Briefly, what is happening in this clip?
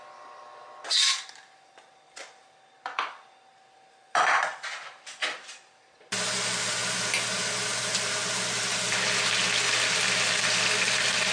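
Dishes and plastic food containers being handled.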